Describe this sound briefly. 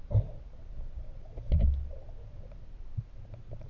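Camera audio recorded underwater: a steady, muffled low rumble of moving water against the camera.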